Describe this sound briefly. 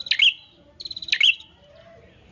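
Red-headed prenjak (a tailorbird) singing.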